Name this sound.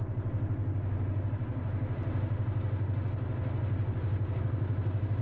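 diesel locomotive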